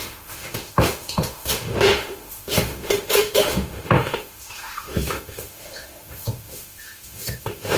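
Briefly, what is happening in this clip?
Blended carrot juice trickling and dripping through a strainer into a plastic jug.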